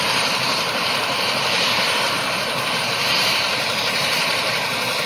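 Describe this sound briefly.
Mil Mi-17 helicopter's twin turboshaft engines running during start-up with the main rotor turning: a steady turbine whine with a rushing noise, level throughout.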